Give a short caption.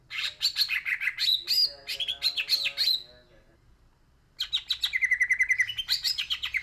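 Greater green leafbird (cucak ijo) singing harsh, sharp phrases.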